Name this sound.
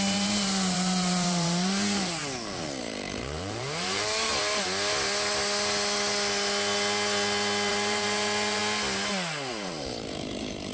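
chainsaw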